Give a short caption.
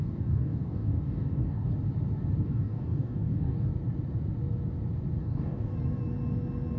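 Steady in-cabin rumble of a Boeing 777-200 on approach: airflow and its Pratt & Whitney PW4000 engines, heard from a seat over the wing.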